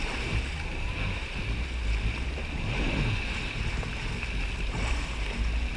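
Yamaha jet ski running steadily under way, its engine rumble mixed with water splashing along the hull.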